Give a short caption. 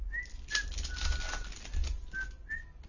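Trading cards being flicked through and slid over one another by hand, a run of short scraping swishes over a low steady hum.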